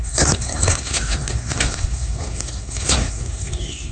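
Dry leaf litter crackling and rustling as a knife and hand dig mushrooms out of the forest floor, in a few short scrapes, the loudest about half a second in.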